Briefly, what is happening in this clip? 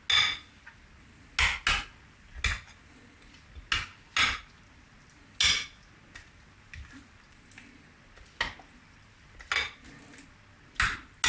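A spoon clinking and scraping against a glass mixing bowl while chicken pieces are stirred through a thick marinade.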